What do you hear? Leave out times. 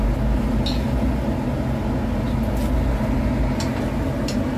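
A steady mechanical hum of kitchen equipment with light clicks and taps scattered through it, a cooking utensil touching the wok as spaghetti is tossed into squid adobo sauce.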